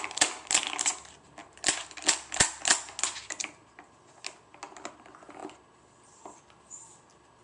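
Rapid clicking and clattering of a plastic dog puzzle toy's bone-shaped pegs as a dog noses at them, dense for about four seconds, then a few scattered clicks.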